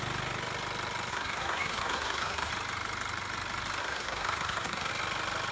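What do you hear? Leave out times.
Isuzu Elf truck's engine idling steadily.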